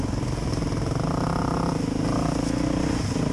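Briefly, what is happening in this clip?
Dirt bike engine running steadily under the rider on a trail ride, its note changing with the throttle, with a few short higher-revving stretches.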